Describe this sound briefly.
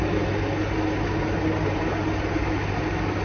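Steady low hum with a constant hiss from a running machine, unchanging throughout.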